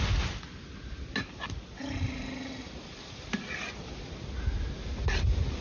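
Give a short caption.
Onions, green peppers and meat sizzling in oil in a wide metal pan, with a metal skimmer stirring and clinking against the pan a few times.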